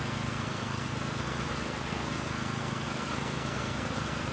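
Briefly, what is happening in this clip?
Large trucks' diesel engines idling steadily, a constant low hum.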